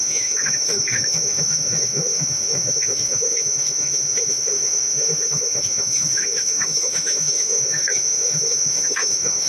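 Crickets trilling in a steady high-pitched chorus, with a few faint clicks and taps from steel plates and tumblers, one sharper near the end.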